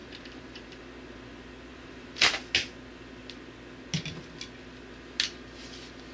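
A traditional bow shot: two sharp cracks about a third of a second apart, the bowstring released and the arrow striking the target. Lighter clicks and knocks come before and after.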